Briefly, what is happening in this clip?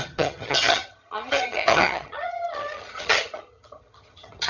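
Kitchen dishes and cutlery clattering as they are handled.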